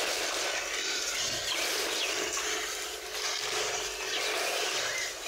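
A few short, high chirps of small birds, each falling in pitch, over a steady hiss.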